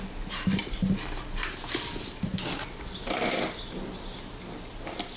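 Small objects being handled on a desk: scattered light clicks and knocks, two sharper ones about half a second in, and a short scrape or rustle about halfway through.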